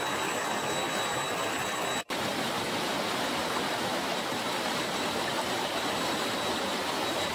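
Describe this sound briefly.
River water rushing over rocks in shallow rapids, a steady even rush.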